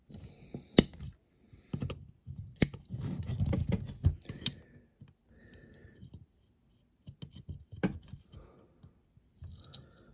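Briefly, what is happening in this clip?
Craft knife paring a small glued-in piece inside a die-cast toy car body: irregular light scrapes and cuts with several sharp clicks.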